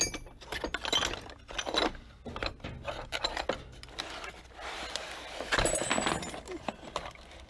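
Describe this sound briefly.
Old metal hand tools, hammers and files, clinking and clattering against each other and the wooden box as they are rummaged through.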